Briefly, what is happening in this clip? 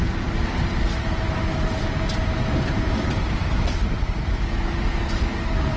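Komatsu PC220LC track excavator's diesel engine running under load, with a hydraulic whine that shifts in pitch as the boom and bucket move.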